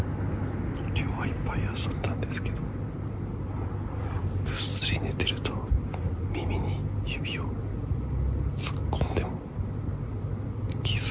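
A person whispering softly in short breathy phrases, with a low steady hum underneath.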